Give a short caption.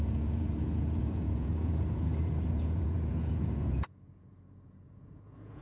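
Car engine and tyre noise heard from inside the cabin while driving on an asphalt road.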